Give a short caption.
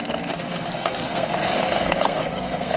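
Plastic toy dump truck rolling over concrete paving stones, its small wheels and loose plastic body making a steady rattle of fine clicks, with a steady low hum underneath.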